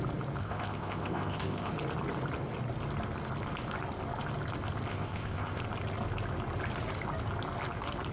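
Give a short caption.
Chicken caldereta sauce with coconut milk boiling in a stainless steel pan: steady bubbling, with a few light clicks and knocks.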